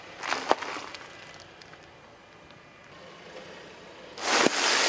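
Car tyre rolling over a wrapped chocolate bar, a short crackle with a sharp snap under a second in. About four and a half seconds in the tyre crushes a plastic bag of cornflakes, a loud crunching that lasts over a second as the bag splits.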